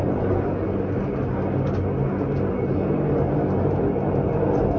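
Pilatus Railway cogwheel railcar running on its rack: a steady, even rumble with a constant low hum.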